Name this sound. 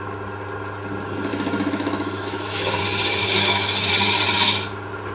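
wood lathe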